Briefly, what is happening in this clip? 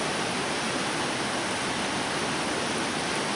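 Mountain stream rushing over rocks and small cascades, a steady even rush of water.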